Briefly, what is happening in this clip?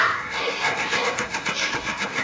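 Gel pen scribbling back and forth on a sheet of paper on a wooden table, a soft continuous rubbing scratch.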